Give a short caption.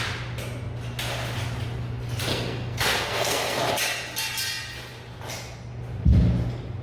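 Repeated sledgehammer blows smashing a plastic printer on a wooden stump.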